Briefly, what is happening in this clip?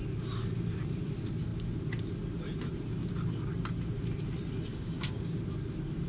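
Steady low rumble of an Airbus A330-300 taxiing, heard inside the cabin: engine and ground-roll noise carried through the fuselage, with faint scattered clicks above it.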